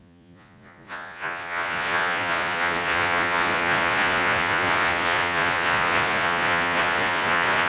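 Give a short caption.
Audience applauding.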